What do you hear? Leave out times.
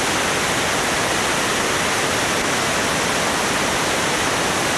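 Steady rushing wind noise from airflow at about 170 mph over a microphone mounted outside, under the wing of a Cessna 205 in flight.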